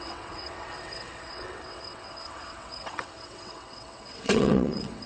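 A single loud, sharp bang about four and a half seconds in, dying away within half a second, over crickets chirping steadily in the background.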